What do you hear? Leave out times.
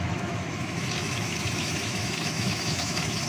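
Chillies and shallots sizzling in oil in a wok over a gas burner's steady low roar.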